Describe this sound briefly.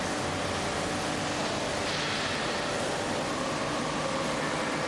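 Steady machine noise from a hydraulic wheelset press running.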